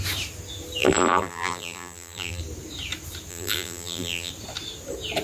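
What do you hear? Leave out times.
Light metallic clinks of a steel T-handle spark plug wrench and small screws as the slotted screws of a Husqvarna 61 chainsaw are undone and turned out.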